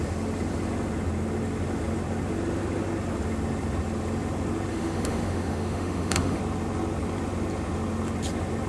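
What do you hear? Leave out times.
Off-road 4x4's engine running steadily at low revs, heard from inside the cab as the vehicle crawls along the trail, with a few brief sharp knocks.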